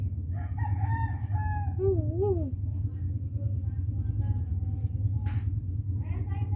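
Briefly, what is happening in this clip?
A rooster crowing.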